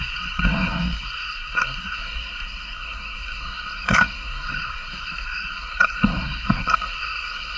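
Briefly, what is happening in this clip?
Distant F-15 jet engines running on the runway, heard as a steady high whine.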